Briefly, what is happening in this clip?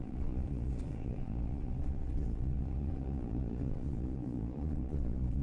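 Car driving on a road.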